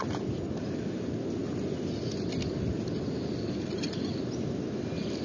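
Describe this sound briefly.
Outdoor background sound.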